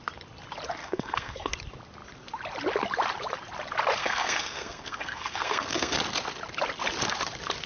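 Tall dry grass and reed stalks rustling and crackling as a person pushes through them on foot, in irregular bursts that grow louder partway through.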